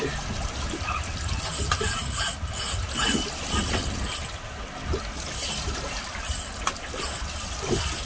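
Steady low rumble of a fishing boat's engine at sea, with water washing against the hull and a few short knocks.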